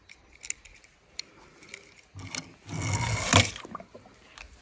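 Scattered small clicks of handling, then about a second and a half of water sloshing and squishing in a plastic tub of water crowded with pom-poms and foam balls, starting about two and a half seconds in.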